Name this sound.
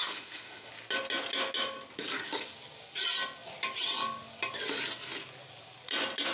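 spoon stirring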